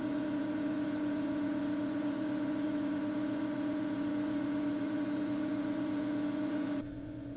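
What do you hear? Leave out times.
Husky vertical-tank air compressor running with a steady, even hum.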